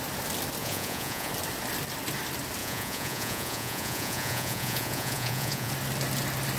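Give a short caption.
Heavy rain falling steadily on a street, trees and nearby surfaces: a dense, even hiss full of small drop taps.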